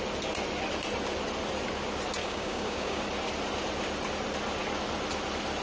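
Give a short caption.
Steady fish-market background noise with a few sharp clicks or knocks.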